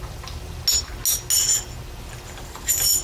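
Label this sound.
pushrod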